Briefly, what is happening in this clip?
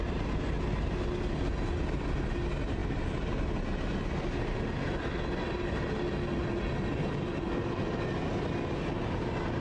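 Freight cars of a CSX manifest train (boxcars, flatcars, gondolas, tank cars and covered hoppers) rolling past, with steady, unbroken wheel-on-rail noise.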